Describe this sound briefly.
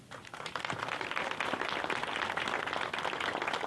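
Crowd applauding.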